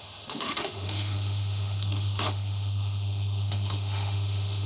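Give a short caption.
A metal slotted spatula clinking and scraping against the kadhai as it turns pakoris in hot oil, a handful of sharp clinks over a faint sizzle of deep-frying.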